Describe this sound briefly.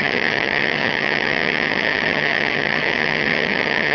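Small mountain stream cascading over rocks, a steady rush of falling water.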